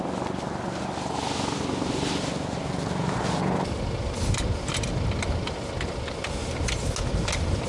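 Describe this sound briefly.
Low, steady rumble of lava fountains jetting along an erupting volcanic fissure.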